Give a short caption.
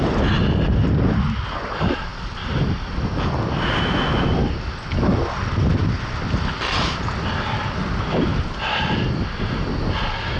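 Wind rushing over the microphone of a bicycle-mounted camera during a ride on a paved trail.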